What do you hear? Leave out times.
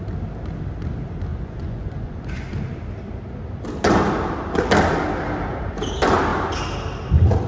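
A squash rally: sharp cracks of racket on ball and ball off the walls, echoing in the hall.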